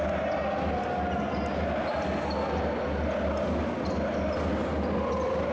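Large crowd of basketball fans chanting loudly and continuously in an indoor arena, with the ball bouncing and sneakers squeaking on the hardwood court.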